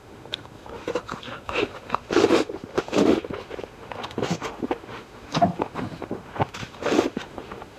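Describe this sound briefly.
Close-miked eating sounds of a person biting and chewing braised pork knuckle, with irregular bursts of smacks and crunches.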